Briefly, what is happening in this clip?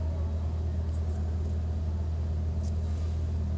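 A steady low background hum, unchanging throughout, with a few faint scattered ticks.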